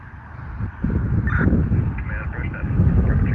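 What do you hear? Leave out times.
Wind buffeting the microphone.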